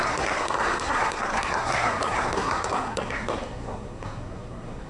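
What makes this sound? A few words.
applause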